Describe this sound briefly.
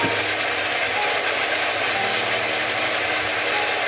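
Sweet-soy and tamarind sauce bubbling and sizzling steadily in an uncovered nonstick wok as its liquid boils down and reduces.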